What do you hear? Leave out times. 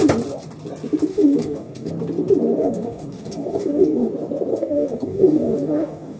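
Racing pigeons cooing in the loft, several birds' coos overlapping without a break.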